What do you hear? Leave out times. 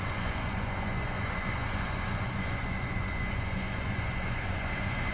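Case IH 7230 Axial-Flow combine harvesting soybeans, its diesel engine and threshing machinery running steadily under load: a constant low drone with a thin, steady high whine through it.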